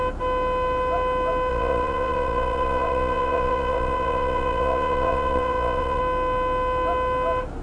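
Car horn held down in one long, steady honk, broken off for an instant about half a second in and released near the end.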